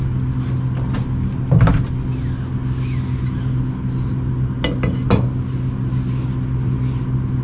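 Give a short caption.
Kitchen knife cutting and scraping through a Korean rockfish along its bones on a plastic cutting board, with scattered clicks and a few sharper knocks, over a steady low hum.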